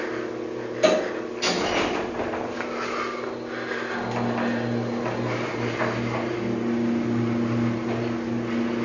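Otis hydraulic elevator doors shutting with two short knocks about a second in, then, a few seconds later, the hydraulic pump motor starting a steady hum as the car rises.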